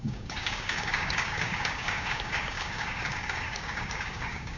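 Audience applauding: dense clapping that starts about half a second in and dies away near the end, on an old cassette-tape recording.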